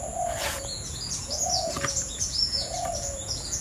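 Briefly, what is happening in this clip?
Birds calling: one repeats a short, mid-pitched call over and over, and a higher twitter comes in briefly, over a steady high insect-like whine. Sharp clicks and knocks now and then come from a melon being peeled and cut against a fixed blade.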